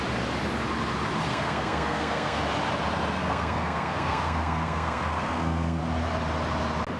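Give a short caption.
Road traffic.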